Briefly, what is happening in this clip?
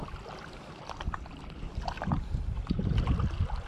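Wind buffeting the microphone over small waves lapping and splashing against shoreline rocks, an irregular rushing and sloshing.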